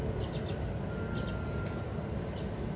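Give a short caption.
Steady low background rumble with scattered short, high chirps and clicks from young pet mynas.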